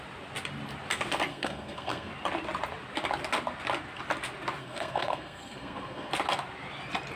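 Irregular run of small clicks and taps from handling close to the phone's microphone, ending about six and a half seconds in.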